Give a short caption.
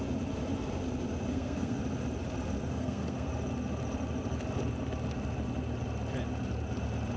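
Cessna 182G's engine and propeller running at low power, heard from inside the cabin.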